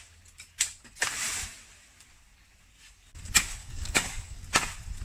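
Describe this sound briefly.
A blade chopping bamboo.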